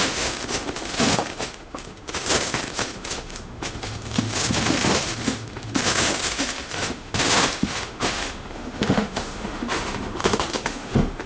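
Clear plastic packing wrap and cardboard rustling and crinkling in irregular bursts as a boxed figure is pulled out of a shipping carton.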